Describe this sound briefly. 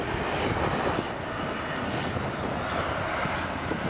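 Jet aircraft engines running, a loud, steady rushing noise that holds on without a break.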